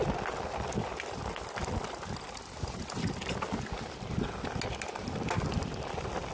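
Mountain bike rolling over a gravel track: tyre crunch and frame rattle under wind buffeting on the handlebar-mounted microphone. Scattered sharp clicks and knocks, the loudest two a little after halfway.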